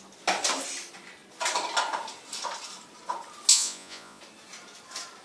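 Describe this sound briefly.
Small metal bell on a parrot's rope perch jingling in irregular bursts as an African grey parrot clambers and flaps on the perch.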